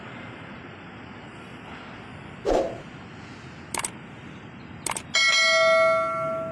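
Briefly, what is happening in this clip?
Several sharp metal knocks and clanks over steady background noise.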